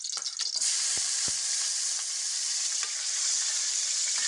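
Chopped garlic sizzling in hot cooking oil in a pan. The sizzle grows louder about half a second in, with two light knocks just after.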